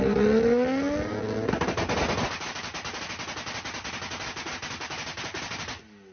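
Mazda 20B three-rotor rotary engine in a Suzuki Samurai revving up, then held on a two-step launch limiter: a rapid machine-gun crackle of exhaust pops and bangs for about four seconds. The crackle cuts off suddenly and the revs fall away.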